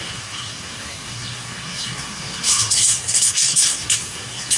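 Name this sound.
dog claws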